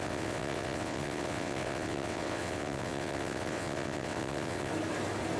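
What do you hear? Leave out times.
Ground spice paste frying in oil in a pan: a steady sizzle as the paste is cooked through.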